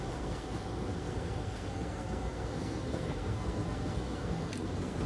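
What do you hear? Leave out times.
Steady whirring hum of a workbench fan or blower, with a few faint ticks over it.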